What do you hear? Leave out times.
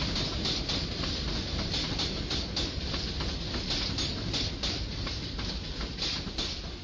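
R62 subway train running along the elevated track past the platform, with a steady rumble and hiss and many irregular sharp clicks as the wheels cross rail joints.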